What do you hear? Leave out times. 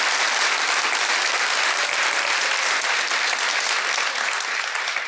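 Audience applauding steadily.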